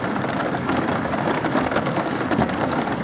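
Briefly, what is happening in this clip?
Heavy rain drumming on a camper van's metal roof, heard from inside the cabin.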